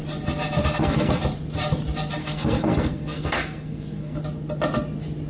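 Scotch-Brite pad scrubbing baked-on old oil crud off a Jeep valve cover: faint, irregular scratchy rubbing strokes, with a steady low hum underneath.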